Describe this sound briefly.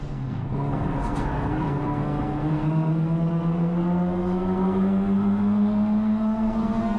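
Toyota Vios race car's 1NZ four-cylinder engine at racing speed.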